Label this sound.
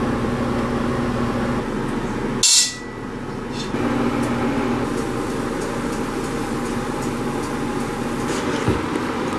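room tone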